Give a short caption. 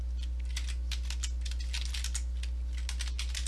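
Computer keyboard typing: an uneven run of key clicks as a shell command is typed, over a steady low electrical hum.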